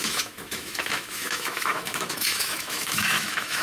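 Sheets of paper rustling and being shuffled by hand, with irregular small clicks and taps of handling.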